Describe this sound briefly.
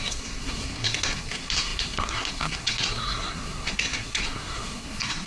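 Computer keyboard typing: a run of irregular key clicks over a low steady hum.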